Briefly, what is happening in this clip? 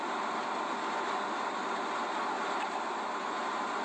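Heavy equipment engine running steadily, a constant even drone.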